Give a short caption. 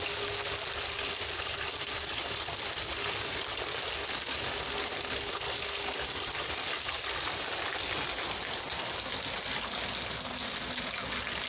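Steady rain falling, an even hiss with scattered drops tapping.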